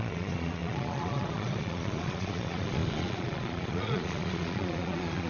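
Street noise: a steady rumble of road traffic with voices mixed in.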